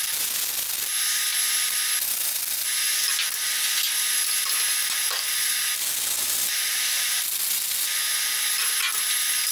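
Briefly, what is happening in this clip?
Miller MIG welder's arc crackling and hissing as a steel upright is welded.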